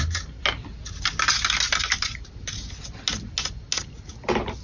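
Light, irregular clicks and taps, bunched into a quick run between about one and two seconds in, with a duller knock near the end.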